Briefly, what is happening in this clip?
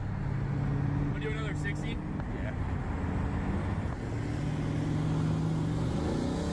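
A 2022 Dodge Challenger SRT Hellcat's supercharged 6.2-litre HEMI V8 heard from inside the cabin, pulling hard under full throttle.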